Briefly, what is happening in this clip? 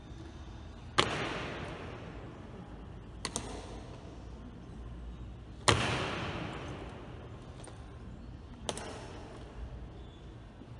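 Honor guards' boots striking the stone floor in a slow ceremonial march, sharp echoing stamps in a large hard hall.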